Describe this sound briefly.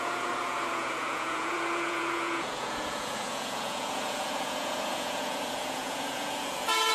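Lorry horn sounding.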